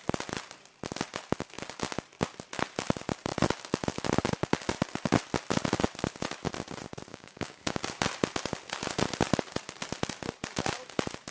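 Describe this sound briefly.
Ground fountain fireworks spraying sparks.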